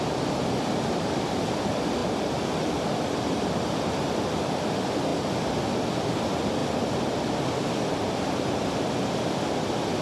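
Fast-flowing river water rushing over rocks, a loud, steady, unbroken rush.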